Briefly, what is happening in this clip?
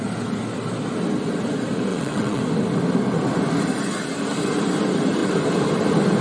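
Passenger coaches of an EP09-hauled train passing at speed, a continuous noise of wheels running on the rails.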